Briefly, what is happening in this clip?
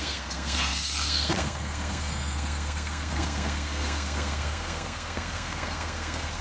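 Garbage truck's diesel engine running steadily, with several sharp air-brake hisses.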